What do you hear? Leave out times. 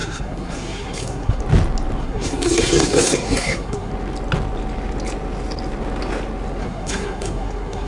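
Close-miked eating of ripe plantain and fish stew.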